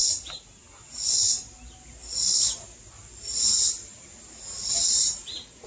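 Rhythmic hand rubbing on a truck's aluminum wheel rim: five hissing strokes, about one every second and a bit, as the rim is worked over with a hand pad to sand and polish it.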